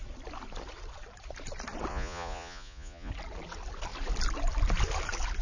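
Water splashing and trickling around an inflatable canoe as it is paddled, with repeated paddle dips and a steady low wind rumble on the microphone from a light headwind. The splashing grows louder about three and a half seconds in.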